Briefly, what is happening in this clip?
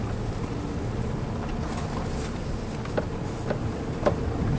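Off-road 4x4's engine running at low speed, heard from inside the vehicle as a steady low drone, with a few short knocks as it bounces along a rough track.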